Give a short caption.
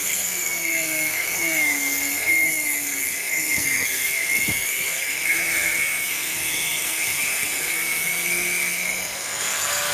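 Angle grinder with a cut-off disc cutting through steel angle iron: a loud high whine over the grinding hiss of the disc in the metal.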